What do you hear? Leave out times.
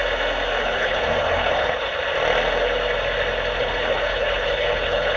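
Race car engine idling steadily, heard from inside the caged cockpit.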